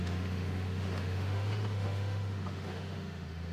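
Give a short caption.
Toyota Land Cruiser engine running steadily at low revs under load as the four-wheel drive crawls up a steep rocky track, with occasional sharp knocks.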